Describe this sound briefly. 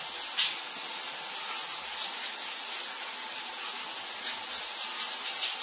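Shower running: a steady hiss of water spray, broken now and then by brief sharper splashes of droplets.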